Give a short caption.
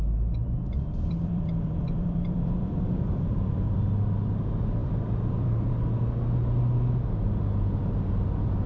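Inside the cab of a Ford Ranger 2.2 diesel pickup with automatic gearbox on the move: steady engine and road rumble.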